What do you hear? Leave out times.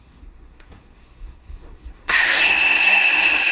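Orange corded electric drill working into a wooden frame rail, run in three goes.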